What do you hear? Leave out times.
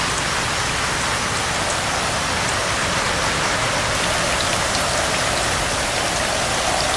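Steady heavy rain pouring on a city street.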